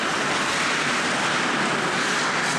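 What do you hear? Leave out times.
Ice hockey game heard from the stands.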